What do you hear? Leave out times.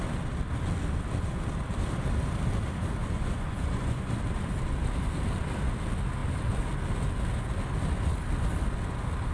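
Steady road noise of a car driving along a highway, heard from inside the cabin: a continuous low rumble of tyres and engine with no break or change.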